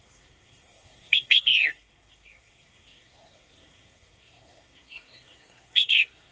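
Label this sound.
bird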